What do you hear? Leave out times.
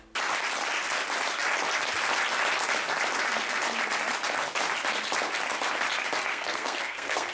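The last chord of an acoustic guitar rings and fades.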